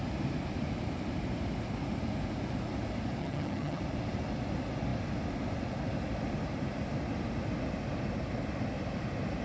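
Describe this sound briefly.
Rain-swollen mountain stream rushing steadily over rocks and spilling over a low concrete weir, a constant wash of water noise with no pauses.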